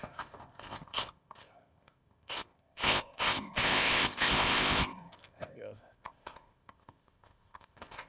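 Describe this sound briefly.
Power impact wrench driving a socket on an extension to run up the downpipe flange nuts. Short trigger blips come first.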